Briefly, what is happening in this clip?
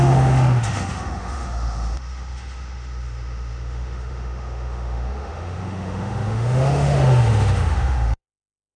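1969 Chevrolet C10 pickup driving past.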